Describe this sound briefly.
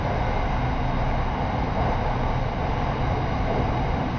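Electric commuter train running steadily at speed, heard from inside the carriage as a constant low rumble with a faint steady hum.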